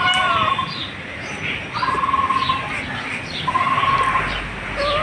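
Cat up in a tree mewing repeatedly: four drawn-out, wavering mews about every second and a half. Birds chirp faintly in the background.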